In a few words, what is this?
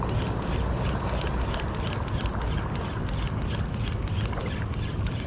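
fishing reel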